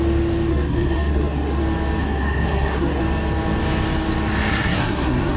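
Train running at speed: a steady low rumble with a drone of several steady tones over it, and a few faint clicks.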